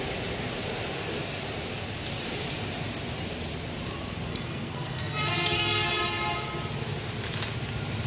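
Rustling and crinkling of a roll of stiff mesh flower wrap being handled, with scattered sharp clicks over a steady low hum. About five and a half seconds in, a horn sounds once, one steady tone lasting over a second.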